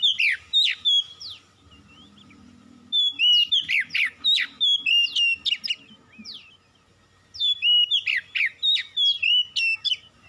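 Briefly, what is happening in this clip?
Oriental magpie-robin singing.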